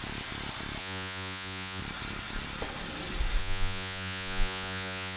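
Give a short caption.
Shower water running steadily.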